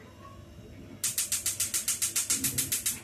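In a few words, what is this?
stove igniter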